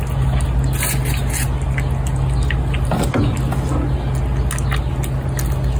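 Feral tabby cat eating wet food from a plate: faint wet chewing and small clicks, over a steady low hum. One brief, louder sound comes a little past halfway.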